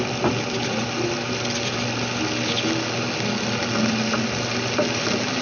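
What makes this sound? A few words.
frying potatoes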